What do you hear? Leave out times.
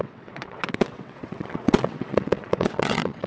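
Dun Pai 100-shot professional 1.3G firework cake firing a rapid, continuous barrage of shots and shell bursts. Several swells of hissing rise over the volley along the way.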